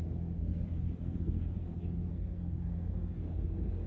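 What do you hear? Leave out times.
Steady low drone of a passenger ferry's engine running at constant speed.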